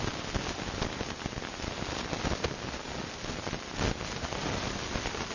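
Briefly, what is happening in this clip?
Fireworks display: a continuous dense crackling and fizzing of bursting stars.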